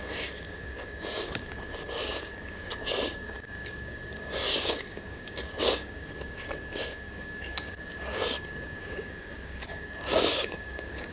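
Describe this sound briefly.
Close-miked chewing and biting of a nasi padang meal of fried chicken, rice and cooked greens, with irregular crunches.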